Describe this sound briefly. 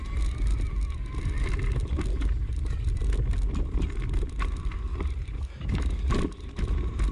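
Mountain bike descending fast on a rough dirt forest trail: heavy wind rumble on the microphone, tyre noise on the dirt, and frequent knocks and rattles as the bike runs over roots and rocks.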